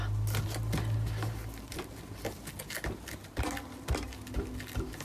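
Scattered light taps, clicks and rustles of paper-craft materials being handled on a desk. A low hum stops about two seconds in.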